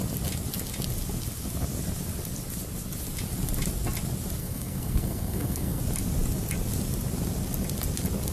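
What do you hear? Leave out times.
Wood fire burning: a steady low rush with irregular crackles and occasional sharper pops.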